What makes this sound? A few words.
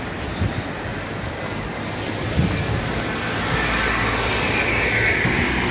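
road traffic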